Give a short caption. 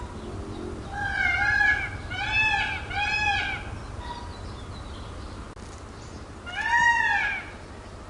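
Indian peafowl calling.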